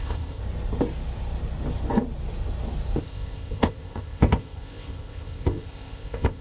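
Wooden spatula scraping and knocking against a nonstick frying pan while stirring a thick, pasty mixture, in short irregular strokes about once a second, over a steady low hum.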